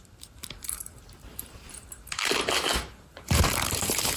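A few faint clicks of a metal brooch being handled, then a clear plastic zip bag crinkling in two bursts, about two and a half and three and a half seconds in, as a hand reaches into it.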